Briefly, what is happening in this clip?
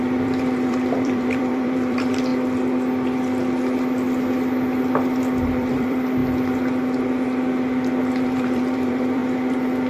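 Hand squishing and kneading marinated chicken pieces in a bowl to coat them with cornflour.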